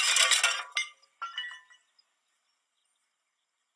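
Ceramic pots smashing on stone paving: a loud crash with shards clattering for about a second, then a few pieces clinking as they settle.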